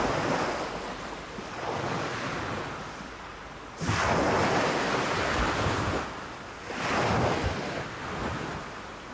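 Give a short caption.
Small waves breaking and washing up a sandy beach.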